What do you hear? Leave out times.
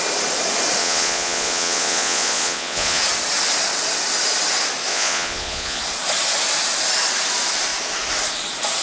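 5.5 kW Wieland IS-56 industrial vacuum cleaner running at full suction, a steady loud rush of air through the hose and floor nozzle as it sucks up a pile of red granules, dipping briefly a few times.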